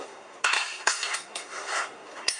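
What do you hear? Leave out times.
Steel pieces clanking and knocking against a perforated steel welding table as they are set down and moved, many separate metallic hits.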